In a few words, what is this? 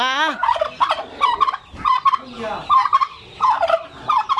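turkey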